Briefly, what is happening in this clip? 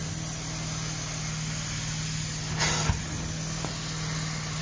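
Hot-water carpet extractor running steadily with a low hum while its stair wand is worked over carpeted stair treads.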